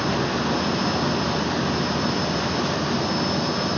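Aluminum seine skiff's engine running hard and steadily under load while towing on a taut line, mixed with the rush of churning prop wash, and a thin steady high whine over it.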